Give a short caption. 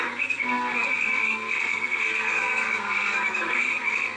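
Night chorus of frogs croaking and trilling, a dense steady pulsing chorus with repeated rising and falling calls.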